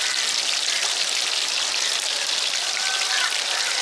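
Masala-coated fish pieces deep-frying in a black iron kadai of hot oil, sizzling and crackling steadily.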